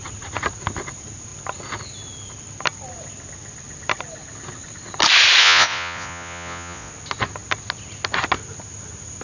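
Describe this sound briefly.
Insects keep up a steady high-pitched drone, broken by scattered light ticks and clicks.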